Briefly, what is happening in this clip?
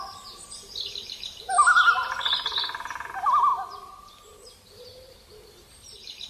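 Bird calls with wavering, quavering notes.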